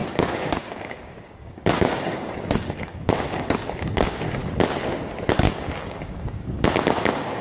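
Multi-shot firework cake firing: sharp bangs from shells bursting overhead, coming in quick clusters with pauses of about a second between them.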